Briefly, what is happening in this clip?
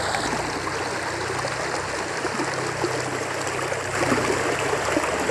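Small river flowing steadily, an even rush of water over stones.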